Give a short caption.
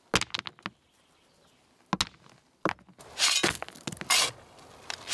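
Stones knocking against each other as they are packed around the base of a wooden post in a hole, a few sharp clicks.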